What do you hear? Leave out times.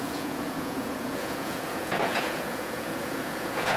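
Aluminium steamer lid lifted off a stack of steamer tiers.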